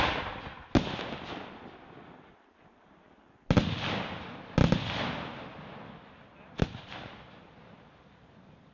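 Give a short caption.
Large cylinder firework shells bursting overhead: about seven sharp bangs, two of them in quick pairs.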